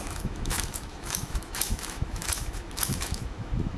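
Thin clear plastic bag crinkling in a series of short rustles as it is handled and cut open with a knife.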